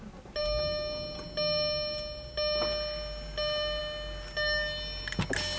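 2004 Audi A8 L's dashboard warning chime: a single ringing tone repeated five times, about once a second, sounding along with the cluster warning to apply the foot brake while selecting a gear. The engine idles underneath, and a sharp click comes just before the end.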